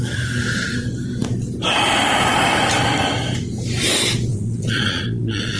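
A man breathing heavily while working under a truck: a long exhale about two seconds in, a short sharp breath just after four seconds, then quicker short breaths near the end.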